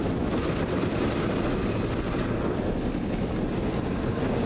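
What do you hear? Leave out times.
Automatic car wash spraying water and coloured foam over the car, heard from inside the cabin as a steady rush.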